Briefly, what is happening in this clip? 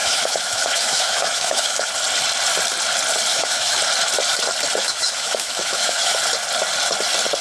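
Hot oil sizzling and crackling in a metal pot as sliced aromatics fry.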